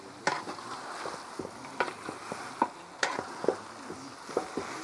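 Wooden spatula stirring fried chicken pieces through a thick coconut-milk masala in a large aluminium pot, with about half a dozen sharp knocks and scrapes of the spatula against the pot at irregular intervals.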